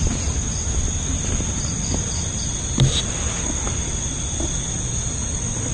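Night insects trilling steadily at a high pitch over a low rumble, with a single sharp knock about two and a half seconds in.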